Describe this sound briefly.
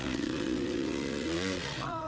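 Off-road motorcycle engine running under way, its pitch rising and falling with the throttle.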